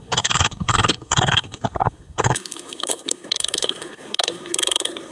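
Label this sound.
hammer and chisel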